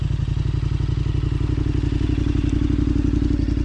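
Motorcycle engine running at idle with a steady, even low pulse.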